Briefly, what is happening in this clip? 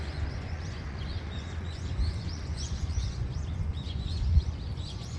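Outdoor riverside ambience.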